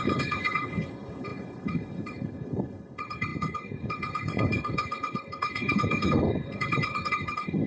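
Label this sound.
fishing bell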